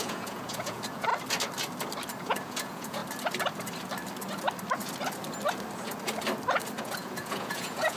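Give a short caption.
Red-legged partridges pecking grain from a bowl.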